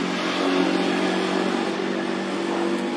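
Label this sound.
engine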